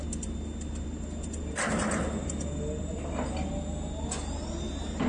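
Two sharp clanks of lashing gear being fitted on a steel ship deck, about one and a half seconds in and again near the end, over a steady low rumble.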